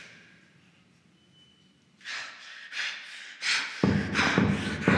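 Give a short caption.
People's heavy breathing and gasps.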